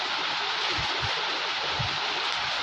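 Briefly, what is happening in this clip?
Steady hiss of background room noise.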